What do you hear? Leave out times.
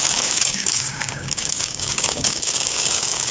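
Small plastic zip bags of diamond-painting drills crinkling as they are handled, with many small ticks and clicks throughout.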